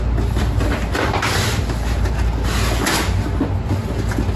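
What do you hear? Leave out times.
A cardboard shipping box being opened and handled, with scraping, rustling and a few short knocks over a steady low hum.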